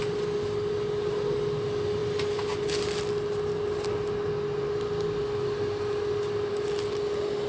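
Fujika induction cooktop humming a steady mid-pitched tone while a piece of fish fries gently in oil in a nonstick pan. A few light crackles from the oil come about two and a half seconds in.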